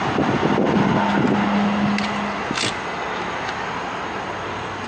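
Crinkling and rustling of clear plastic film being handled for the first two and a half seconds or so, then a single short spritz from a spray bottle of install fluid near the three-second mark. A low steady background hum runs underneath.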